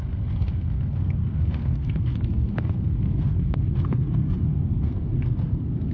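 Raindrops ticking on an umbrella overhead, many scattered sharp taps, over a steady low rumble.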